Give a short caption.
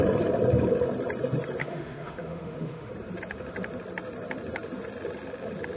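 Scuba diver breathing through a regulator underwater.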